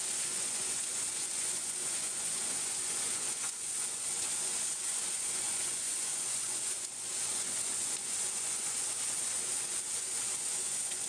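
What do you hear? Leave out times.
Vegetables sizzling and frying in a stainless-steel grill wok over open barbecue flames, stirred now and then with metal tongs. A steady, loud hiss with no break.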